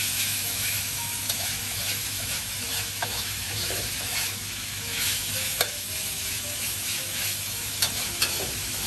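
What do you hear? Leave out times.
Pork and pork skin sizzling as they are stir-fried with chilli and garlic in a steel wok, a metal spatula scraping and clicking against the pan.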